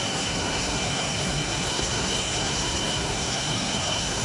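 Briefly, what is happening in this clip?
F/A-18 Hornet jet engines running steadily on the ramp, a loud constant high-pitched whine over a low rumble.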